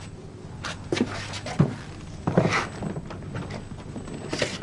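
A few faint footsteps and light rustles over a steady background hiss.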